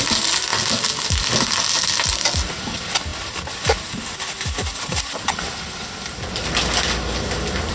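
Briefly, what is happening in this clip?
Sliced onion sizzling as it stir-fries in a stainless steel pan, with light clicks as chopsticks stir it against the pan.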